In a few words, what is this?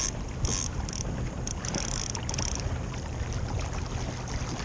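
water lapping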